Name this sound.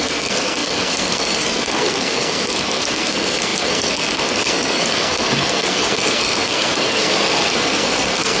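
rain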